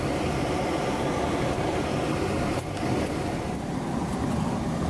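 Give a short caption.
Car driving on a snow-packed street, heard from inside the cabin: a steady rumble of engine and tyres, with the engine note falling a couple of times as the speed changes.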